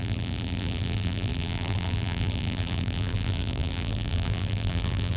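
A vehicle engine running with a steady, unchanging low hum.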